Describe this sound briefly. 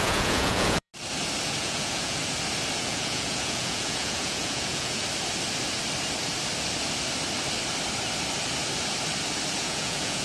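Waterfall pouring over rocks, a steady even rush of water.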